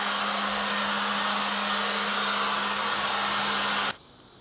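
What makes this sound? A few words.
string trimmer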